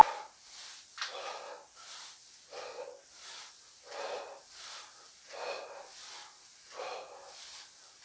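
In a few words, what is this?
timer beep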